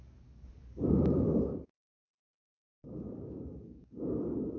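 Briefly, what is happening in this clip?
Lung sounds heard through a stethoscope on the back.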